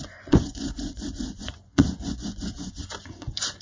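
A brayer rolled back and forth over a paper journal page, spreading gesso: a fast, even run of small sticky crackles as the roller turns. There is a sharp knock each time it comes down on the page, about half a second and two seconds in.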